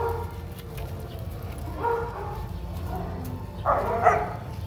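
A group of dogs giving short yips and whines, a few separate calls, the loudest about four seconds in.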